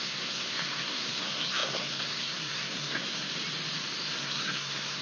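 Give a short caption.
Steady outdoor hiss with faint, short high animal calls.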